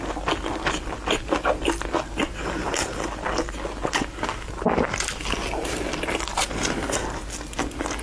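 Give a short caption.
Close-miked eating sounds.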